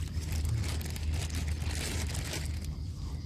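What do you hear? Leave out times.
Rustling and crinkling as vegetable and food scraps are handled and tossed into canal water.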